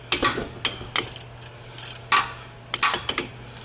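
A ratchet working an alternator mounting bolt: short bursts of ratcheting at irregular intervals, the loudest about two seconds in.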